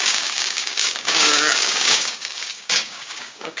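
Crinkly packaging rustling and crumpling as it is pulled off a sleeping bag in its nylon stuff sack. It eases off after about three seconds.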